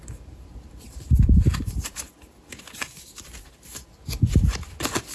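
A small stack of glossy photo cards being flipped through by hand, the cards sliding and ticking against each other. Two soft low thumps of handling come about one and a half seconds in and again near four and a half seconds.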